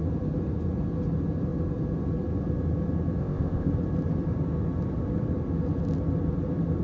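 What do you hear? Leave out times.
Airliner cabin noise in flight: a steady, deep drone of jet engines and rushing air, with a faint steady whine above it.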